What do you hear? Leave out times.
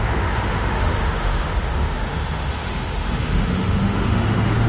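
Road traffic.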